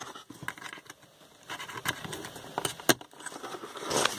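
Rain pattering on the car's windscreen and roof, heard from inside the car as irregular light ticks. Light clicks and scrapes of hands handling plastic parts are mixed in.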